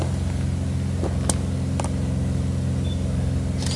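A steady low hum, with a few faint clicks and knocks scattered through it.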